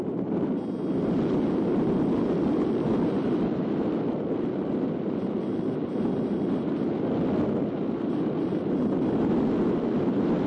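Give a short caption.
Steady rush of airflow buffeting the microphone of a camera mounted on a hang glider in flight at about 42 km/h airspeed, an even, unbroken roar with no pauses.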